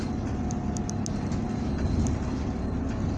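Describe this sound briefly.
Running sound heard from inside the cabin of a 2019 Isuzu Erga city bus (2DG-LV290N2), a steady low drone of its four-cylinder diesel engine and the road noise while under way.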